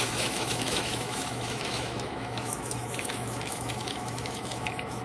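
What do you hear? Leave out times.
Plastic bag of dried flower petals rustling and crinkling as hands dig into it.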